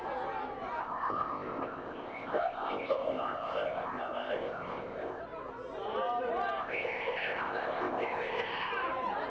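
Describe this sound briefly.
Crowd chatter: many voices talking at once, echoing in a large indoor pool hall.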